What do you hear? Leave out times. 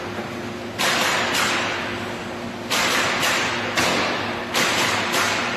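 Robotic pneumatic nailers firing into wood panels.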